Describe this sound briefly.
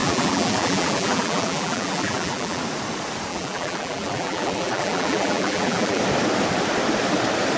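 Ocean surf washing over a rocky shoreline and into a small cove.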